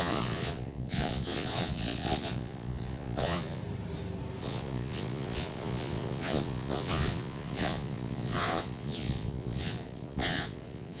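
Wooden spatula scraping and stirring crumbly wheat flour as it roasts in ghee in an iron kadai, in irregular rasping strokes about once a second.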